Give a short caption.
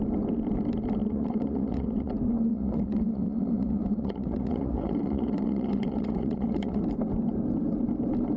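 Steady riding noise from a bicycle on a paved path, picked up by a bike-mounted camera: a constant hum of tyres rolling on concrete mixed with wind on the microphone. Frequent small clicks and rattles run through it.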